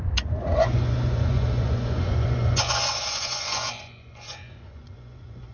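Small benchtop table saw running, with a sharp click just under half a second in; about two and a half seconds in its blade cuts through a carbon fiber tube for about a second, loud and noisy, and then the level drops away.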